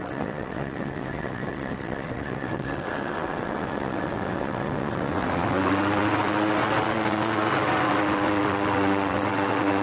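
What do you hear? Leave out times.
Airboat's engine and propeller.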